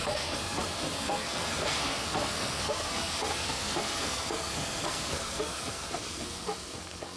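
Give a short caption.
NSWGR 59 class 2-8-2 steam locomotive 5910 rolling slowly past, steam hissing from around its cylinders and driving wheels.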